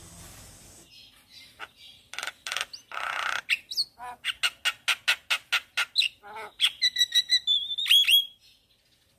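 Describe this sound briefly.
Javan myna (jalak kebo) singing vigorously in long runs of rapid clicking notes mixed with gliding whistles, broken by two short pauses.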